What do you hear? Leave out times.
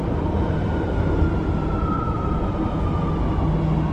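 Alstom 300 electric subway train pulling into the station, its running noise loud throughout, with a whine that falls in pitch as it slows.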